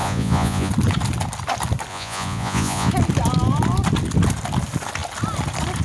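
Hooves of several horses walking on a gravel road, a steady, overlapping jumble of clip-clops.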